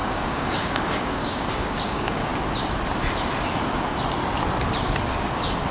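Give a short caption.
Tropical forest ambience.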